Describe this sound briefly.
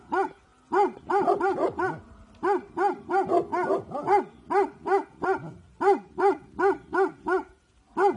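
Bhotia guard dogs barking on alert, rapid and repeated in long runs broken by short pauses, warning off something beyond the property.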